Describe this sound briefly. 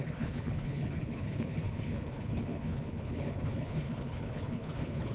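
Small Plymouth switcher locomotive's engine idling steadily with a low hum.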